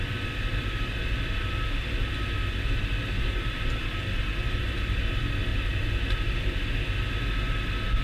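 Massey Ferguson 6480 tractor driving on the road, heard from inside the cab: a steady engine rumble with a steady high whine over it. A short click near the end.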